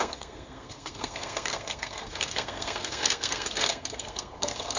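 Crinkling and rustling of a clear plastic bag around a plastic model kit sprue being handled: a dense, irregular run of small crackles.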